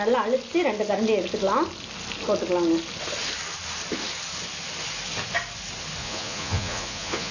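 Whole brinjals frying in oil in a kadai, sizzling steadily while being stirred, just after kulambu chilli powder has been added to the pan.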